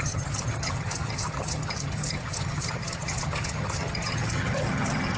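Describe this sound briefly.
Metal leash clips and collar tags jingling and clicking as several leashed dogs walk along.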